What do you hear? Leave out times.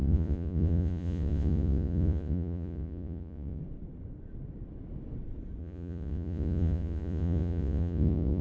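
Wind rushing over the camera microphone in flight under a tandem paraglider.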